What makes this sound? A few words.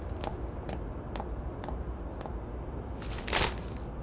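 footsteps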